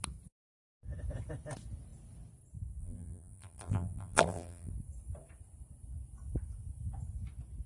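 Low rumble with scattered light knocks and clicks aboard an aluminium jon boat, one sharp click about four and a half seconds in. The sound drops out for about half a second near the start.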